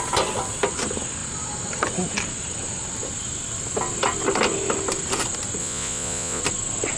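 Steady high-pitched cricket chorus, with scattered clicks and light clanks of hands working at a garden tractor's battery wiring; the engine is not running.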